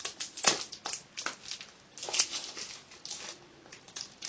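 Tough clear wrapping on a perfume box being picked at, crinkled and torn, in irregular crackles, loudest twice, about two-thirds of a second and two and a half seconds in.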